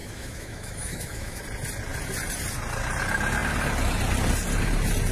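Motorcycle engines running close by, a steady low rumble that grows louder about three seconds in.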